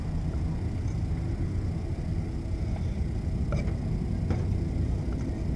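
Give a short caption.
Meat cleaver chopping down onto a wooden cutting board.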